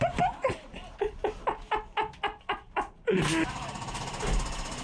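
A man laughing in a quick run of short breathy bursts for about three seconds, inside a bare metal van body. About three seconds in there is a louder short vocal sound, and then a steady low background noise.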